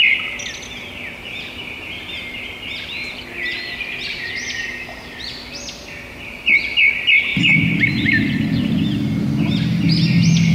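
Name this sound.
birds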